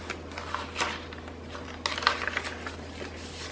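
Paper pages of a handmade junk journal being turned by hand: a string of short paper rustles and flaps, with louder ones about half a second in and again around two seconds in.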